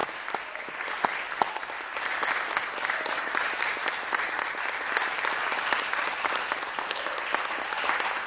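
Audience applauding: dense clapping that stops abruptly near the end when the recording cuts off.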